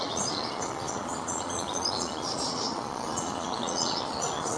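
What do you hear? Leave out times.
Garden birds chirping and singing, many short overlapping calls throughout, over a steady background hiss.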